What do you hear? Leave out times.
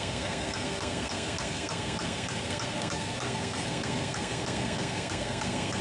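Diesel engine's hand fuel priming pump being worked by hand.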